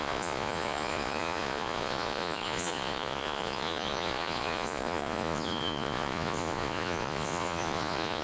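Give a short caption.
Outdoor nest-cam ambience.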